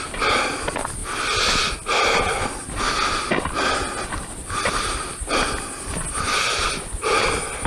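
A hiker breathing hard, with a steady rhythm of breaths in and out about once a second.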